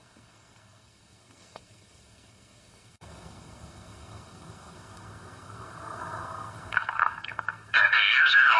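CB radio PA system through a bullhorn speaker: a faint hum at first, then a sound that swells from about three seconds in, and a loud, tinny, narrow voice coming through the horn for the last second and a half.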